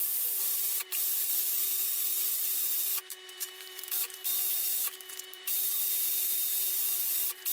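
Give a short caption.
Cordless drill motor whining steadily as it spins a chucked bolt, with an abrasive strip held against the bolt head making a hissing rub.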